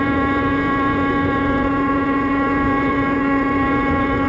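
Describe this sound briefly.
Motor and propeller of an FPV model aircraft, picked up by its onboard camera: a steady whine at one unchanging pitch over a rushing hiss of prop wash and wind.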